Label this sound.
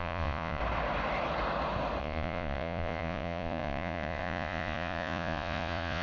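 jet airliner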